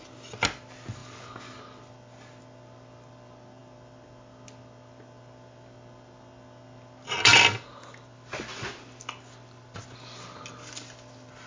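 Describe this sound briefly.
Steady electrical hum on the workbench, with scattered light clicks and taps of small tools and parts as SMD components are placed and soldered.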